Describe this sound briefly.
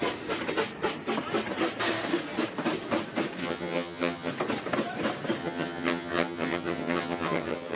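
The Edison steam locomotive and its train running, with a rapid rhythmic clatter of exhaust beats and wheels on the rails over a steady steam hiss.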